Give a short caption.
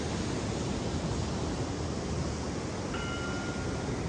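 Steady rush of ocean surf mixed with wind noise on the microphone.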